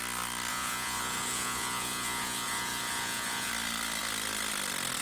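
Makita XDT13 brushless impact driver running hard under load as it backs a 4.5-inch lag screw out of a wood stump, a steady, even drone. Near the end it slows slightly, then stops sharply as the lag comes free.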